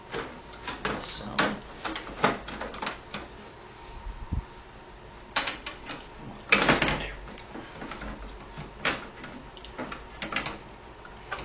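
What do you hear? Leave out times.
The translucent plastic rear housing of an iMac G3 is slid and pressed onto the computer. It makes irregular clicks, knocks and scrapes of plastic on plastic as it is worked down to line up with its locating pins.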